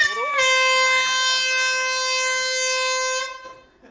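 An air horn sounding one long blast. Its pitch slides up briefly at the start, then holds steady for about three seconds before fading out.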